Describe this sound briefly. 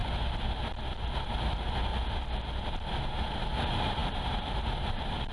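A car driving steadily along a road, heard from inside the cabin: a constant low rumble of engine and tyres on the road surface that does not rise or fall.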